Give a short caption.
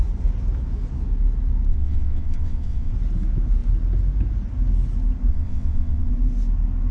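Road noise inside a moving car: a steady low rumble of engine and tyres.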